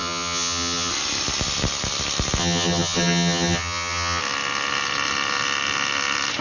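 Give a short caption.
YAG laser cutting machine cutting copper sheet: a loud, steady hiss from the cutting head's gas jet and the cut, over a steady machine hum, with two patches of low rumbling along the way.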